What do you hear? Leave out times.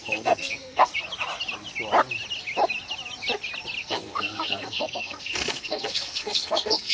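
Domestic chickens foraging: hens clucking and chicks peeping continuously.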